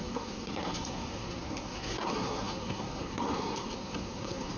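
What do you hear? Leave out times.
A tennis ball being struck back and forth by rackets in a long baseline rally.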